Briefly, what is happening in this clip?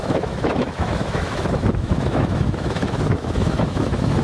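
Coastguard helicopter hovering low and close, its rotors and engines making a loud, steady noise, with the rotor downwash buffeting the microphone as wind rumble.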